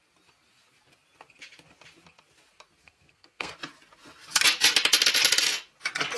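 Plastic Kindi Kids toy fridge being handled and its doors swung open: light clicks and knocks, then about a second of loud, rapid plastic clattering and rattling.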